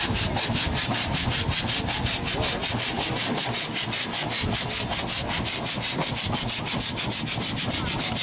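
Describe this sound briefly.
Steam road engine working.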